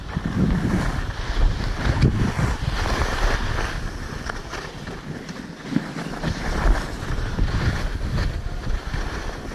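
Skis hissing and scraping over packed snow, swelling and fading with each turn, over low wind buffeting on an action camera's microphone while skiing downhill.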